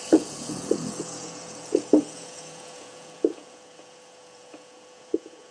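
Waffle batter poured onto a hot greased waffle-maker plate: a sizzle that starts suddenly and fades away over a few seconds, with a few light knocks and ticks.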